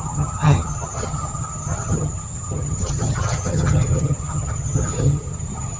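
Forest insects buzzing in a steady, high-pitched drone, with a few soft low bumps. The sound cuts off suddenly near the end.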